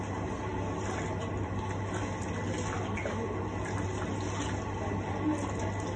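Water running steadily from a salon backwash basin's shower spray hose, rinsing hair into the basin.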